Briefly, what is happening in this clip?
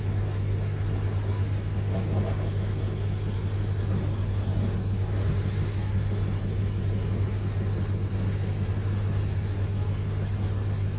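Small single-cylinder model steam engine running on low-pressure compressed air, under 3 psi, giving a steady low hum with a faint whir that holds constant throughout.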